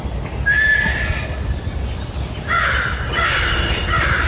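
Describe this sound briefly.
American crows cawing.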